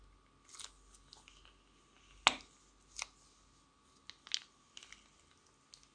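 Slime being squeezed out of a plastic piping bag, giving irregular sharp crackles and pops, the loudest about two seconds in.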